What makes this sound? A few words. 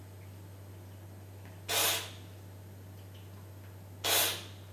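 slurping mouth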